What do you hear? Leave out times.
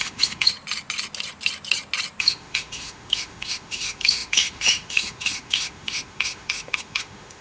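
Plastic spoon scraping and tapping against a mixing cup as thick dental alginate is scraped out into a smaller cup.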